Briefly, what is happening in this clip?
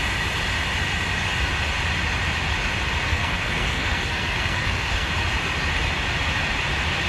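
Loaded BOXNHL open freight wagons rolling past on the rails: a steady rumble and clatter of steel wheels on track, with a thin steady high whine over it.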